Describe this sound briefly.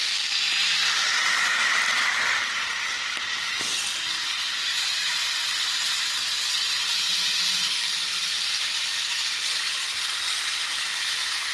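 Centy Toys Indian passenger toy train running around its plastic track.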